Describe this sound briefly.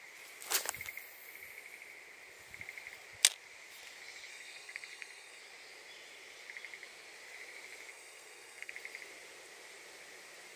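Frogs calling from a pond.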